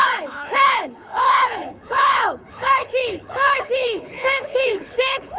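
High school cheerleading squad shouting a sideline cheer in unison: a rhythmic chant of loud, drawn-out shouted syllables, a little under two a second.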